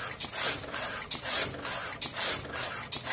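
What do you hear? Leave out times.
Automatic reed switch insertion machine cycling.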